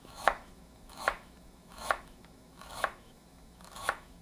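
A cleaver slicing through a peeled ginger root on a cutting board: five slow, even cuts about one every 0.8 seconds, each a short knock of the blade meeting the board.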